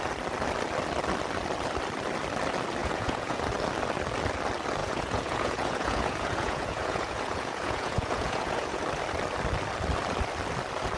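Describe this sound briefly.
Heavy rain falling steadily on grass and on the greenhouse's corrugated roof and plastic panels, with a downspout pouring a stream of rainwater into a plastic barrel.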